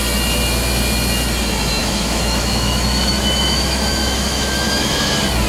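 Interior of an old city bus on the move: steady low engine rumble and road noise, with high whining tones that climb slowly and fall away near the end.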